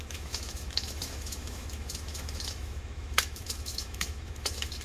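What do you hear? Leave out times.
A boiled, dyed gym chalk block being crushed and crumbled by hand in a stainless steel bowl. Irregular sharp crunches and clicks run throughout as hard chalk fragments break and clink against the metal, over a steady low hum.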